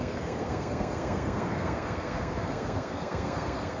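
Sea surf breaking and washing up a sandy beach, a steady rush of waves, with wind rumbling on the microphone.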